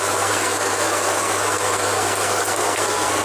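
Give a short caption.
Steady hiss of room noise with a constant low hum underneath, broken by a few faint soft clicks of eating by hand.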